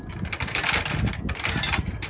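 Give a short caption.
Anchor chain rattling and clinking in a dense run of metallic clicks as a 35-pound Delta-style anchor shackled to it is lifted and handled.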